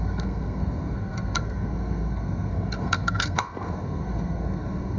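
Small metal clicks from a shotgun's controls being handled: a couple about one and a half seconds in, then a quick run of clicks around three seconds in. A steady low hum runs underneath.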